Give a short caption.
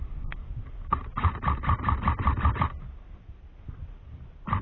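Footsteps crunching in snow.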